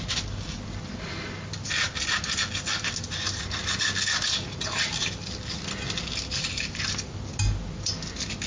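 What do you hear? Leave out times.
A ripe tomato being cut open and hollowed out with a metal spoon.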